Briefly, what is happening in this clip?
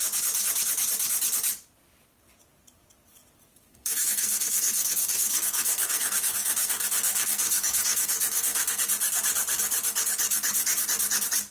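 Steel nail point being sharpened into a drypoint needle, rubbed rapidly back and forth on an abrasive block.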